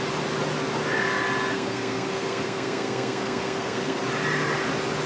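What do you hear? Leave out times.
Ball end mill roughing a Ti-6Al-4V titanium blisk on a 5-axis CNC mill-turn machine: a steady machining hum with a constant mid-pitched tone.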